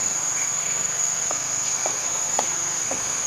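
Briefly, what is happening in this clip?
Insects shrilling steadily at one high pitch.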